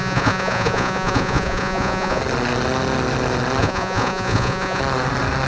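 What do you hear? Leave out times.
Yuneec Q500 Typhoon quadcopter's electric motors and propellers buzzing steadily, heard close up from on board the drone.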